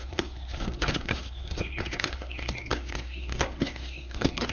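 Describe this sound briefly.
A deck of tarot cards being shuffled by hand: a quick, uneven run of light papery snaps and clicks as the cards slide and tap against each other.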